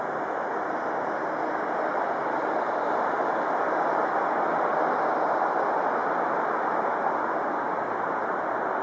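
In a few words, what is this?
ambient noise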